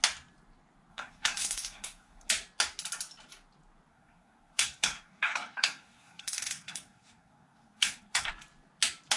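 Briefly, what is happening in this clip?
Socket ratchet and torque wrench clicking in quick runs of a few clicks, with short pauses between, as the oiled bottom-end bolts of a Peugeot TU aluminium engine block are run down and brought to torque.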